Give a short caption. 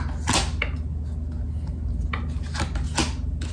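Tarot cards being handled and shuffled, giving irregular crisp clicks and snaps of card stock over a steady low hum.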